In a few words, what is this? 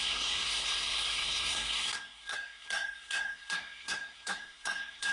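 hammer on anvil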